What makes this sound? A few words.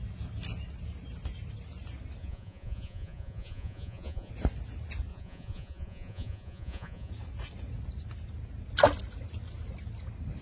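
fishing lure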